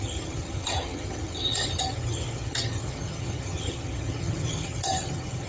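Stainless-steel cake pot tapped in the hands as it is turned to spread a flour dusting over its greased inside: about six sharp metallic ticks, two of them close together about one and a half seconds in.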